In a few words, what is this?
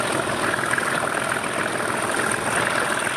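diesel locomotive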